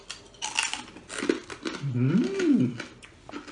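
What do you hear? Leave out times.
Eating by hand: chewing and mouth noises with many small clicks and taps of food and dishes.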